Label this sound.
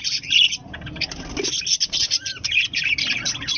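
budgerigar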